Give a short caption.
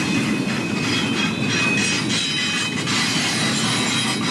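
Double-stack intermodal well cars of a freight train rolling past, a steady rumble of wheels on rail, with high steel-wheel squeal coming and going as the cars pass.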